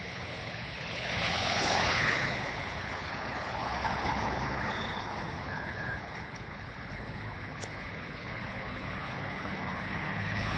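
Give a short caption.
City street traffic.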